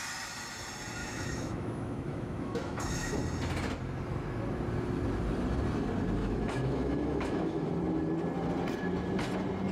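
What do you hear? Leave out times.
A tram coming through rail switches.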